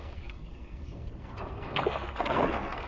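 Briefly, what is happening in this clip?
Water splashing and sloshing in four bursts.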